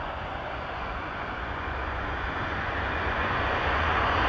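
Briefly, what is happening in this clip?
Airbus A330-200 jet airliner's twin GE CF6-80E1 turbofans at takeoff power as it climbs out and passes close overhead.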